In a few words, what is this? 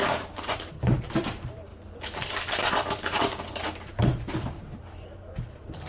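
card pack wrapper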